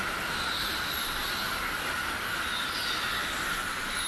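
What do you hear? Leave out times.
N700-series Shinkansen train passing at speed: a steady rush of wheel and air noise with a high, steady whine running through it.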